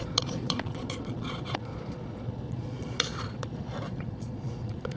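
Metal spoon clinking and scraping against a stainless steel cup while stirring and scooping soup. The sound comes as a scatter of light clicks, with a sharper scrape about three seconds in.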